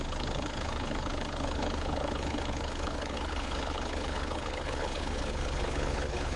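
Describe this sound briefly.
Agusta A109-type twin-engine helicopter, its rotor and turbines running as it comes in low and hovers over a helipad to land: a loud, steady drone with a constant low hum.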